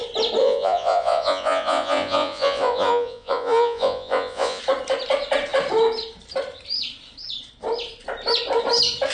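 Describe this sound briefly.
Newly hatched chicks peeping constantly in a high pitch while a broody hen clucks lower down.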